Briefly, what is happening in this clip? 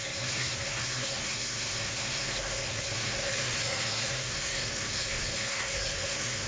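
Align T-Rex 250 electric RC helicopter in flight: a steady whine from its motor, gears and rotors, the pitch sliding up and down again and again as it manoeuvres. Wind noise runs underneath on the microphone.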